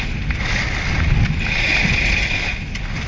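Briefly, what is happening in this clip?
Alpine skis carving down groomed snow.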